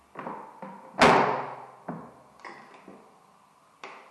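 Plastic fold-down baby changing table being lowered and handled: a series of about seven knocks and clunks, with one loud slam about a second in.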